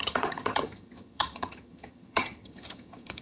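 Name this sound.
kitchenware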